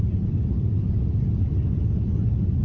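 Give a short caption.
Steady low rumble of an Airbus A330-300 airliner heard from the economy cabin during departure: engine and airflow noise running evenly.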